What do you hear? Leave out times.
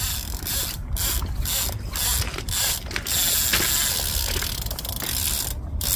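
Fishing reel being wound in to take up line after a cast.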